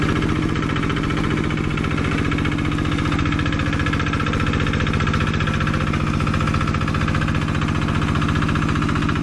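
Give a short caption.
Single-cylinder Kubota diesel engine of a Quick G1000 Boxer hand tractor running steadily under load while it levels a flooded rice paddy.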